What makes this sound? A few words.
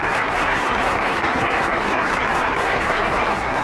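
audience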